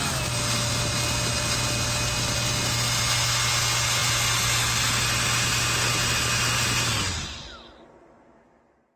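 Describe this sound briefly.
Brushless 2000 W 48 V ebike motor running free on the bench, a steady whine with air rushing through its drilled end plate from the internal cooling fan. The pitch steps down and up a few times as the speed changes.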